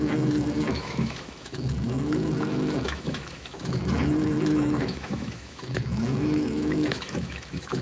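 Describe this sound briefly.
2012 LG WaveForce top-load washer's direct-drive motor agitating the wash.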